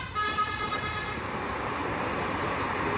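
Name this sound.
bus horn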